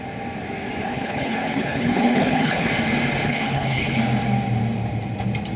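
Dirt-track race car engines running nearby: a low engine drone that swells about two seconds in and eases off near the end.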